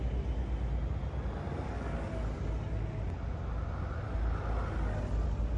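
Diesel tractor engines running steadily as several tractors drive out of the yard, one passing close by.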